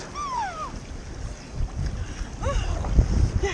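Sea water sloshing and lapping against a waterproof camera held at the surface beside a swimmer, with wind buffeting the microphone. A few short vocal sounds break through, a falling whoop about half a second in.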